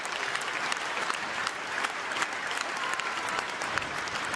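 Crowd applauding, a steady clatter of many hands that cuts off suddenly near the end.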